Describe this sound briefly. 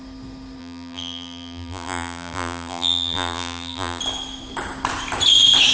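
Two table tennis rallies: the ball clicks sharply back and forth off the paddles and table in quick succession.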